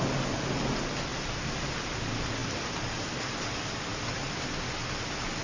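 Steady rain falling on a city street, with a low roll of distant thunder that swells at the start and fades after about a second and a half.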